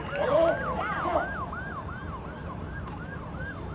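A siren sounding a fast yelp, its pitch sweeping up and down about three to four times a second and growing fainter.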